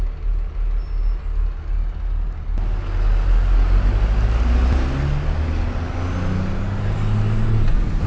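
Cummins 6BT inline-six turbo-diesel in a Chevy squarebody truck, heard inside the cab: a low idle rumble, then from about two and a half seconds in louder as the truck pulls away, the engine note rising and falling as it accelerates.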